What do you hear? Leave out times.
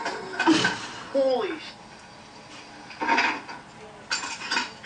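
Short bursts of people's voices with exclamations that rise and fall in pitch, and a few sharp knocks in between.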